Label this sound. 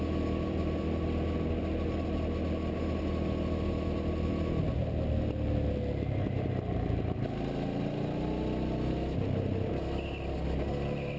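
go-kart engine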